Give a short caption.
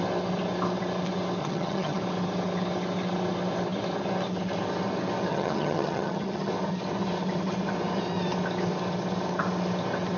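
Ragdoll mother cat purring steadily and low while her newborn kittens nurse.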